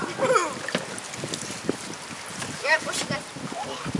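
Short bits of people's voices calling out, near the start and again about three seconds in, over wind noise on the microphone.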